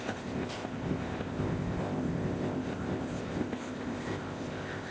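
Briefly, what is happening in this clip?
Empty flatcars of a freight train rolling past close by: a steady rumble of steel wheels on rail, with wheels clacking over rail joints now and then.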